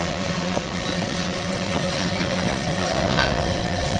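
Freight train of loaded hopper wagons rolling past: steady rumble and rattle of steel wheels on the rails with a low hum. A higher steady whine joins about three seconds in.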